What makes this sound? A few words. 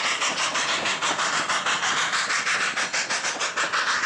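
steam locomotive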